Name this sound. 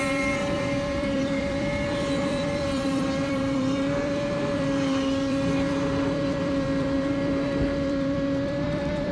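boat engine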